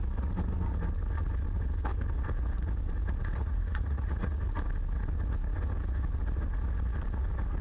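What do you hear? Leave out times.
Autocross race car's engine driven hard, heard from inside the stripped, roll-caged cabin, loud over a heavy low rumble.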